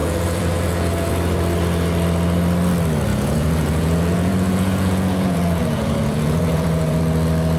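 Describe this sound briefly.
Panzer IV Ausf. H tank driving, its engine running with a steady drone.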